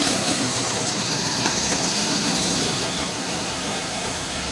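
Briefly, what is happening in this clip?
Engine of a child's small youth ATV running, getting fainter as the quad moves away.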